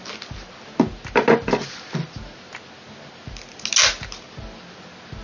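Gift wrap and sticky tape being handled: crinkly paper rustling about a second in, then a short, sharp rip of tape pulled from the roll about four seconds in.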